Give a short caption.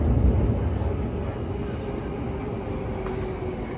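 A Downtown Line MRT train running, heard from inside the carriage: the steady rumble and hum of the train in motion.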